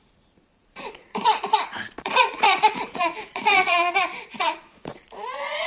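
A toddler laughing in a run of quick bursts for about four seconds, then a long, drawn-out vocal sound rising in pitch starting near the end.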